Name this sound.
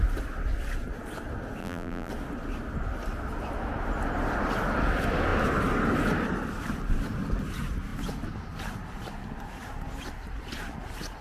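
footsteps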